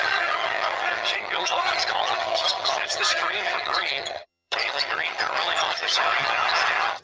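Basketball game sound in an arena: voices and crowd noise, with a basketball bouncing on the hardwood court. The sound drops out completely for a moment about four seconds in.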